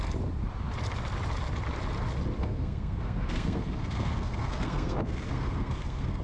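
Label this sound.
mountain bike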